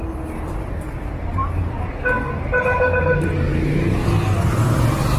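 Downtown street traffic with a steady low rumble of passing vehicles. About two and a half seconds in, a car horn sounds twice: a short toot, then a longer one.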